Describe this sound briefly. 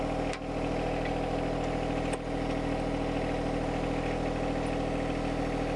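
A John Deere 1025R's three-cylinder diesel engine running steadily while the backhoe's hydraulics are worked.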